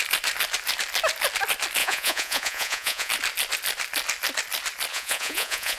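Stainless-steel cocktail shaker full of ice being shaken hard, a steady rattle of ice striking the metal about seven times a second.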